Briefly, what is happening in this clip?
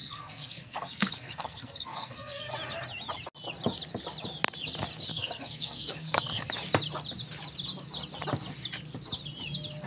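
Chickens clucking, with many short high chirps and scattered light knocks and clicks throughout.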